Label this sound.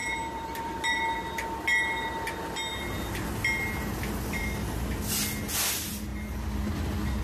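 diesel locomotive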